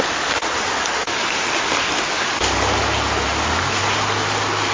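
A steady, even hiss that sounds like rain, with a few faint ticks. A low hum comes in about two and a half seconds in and holds steady.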